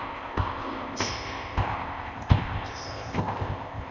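A basketball being dribbled on a court, with a bounce roughly every half second to second, and sneakers squeaking sharply on the floor about a second in and again around three seconds in.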